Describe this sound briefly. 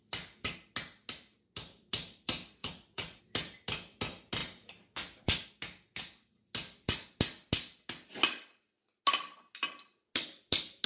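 Light, quick hammer blows on red-hot steel over the step of an anvil, curving a skillet handle into a half-round.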